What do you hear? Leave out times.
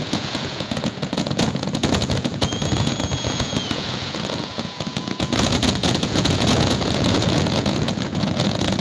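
Aerial fireworks going off in a dense, continuous barrage of crackling bangs.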